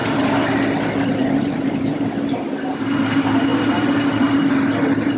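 Steady machinery hum with a constant low drone in a long concrete tunnel, with a few scattered light clicks over it.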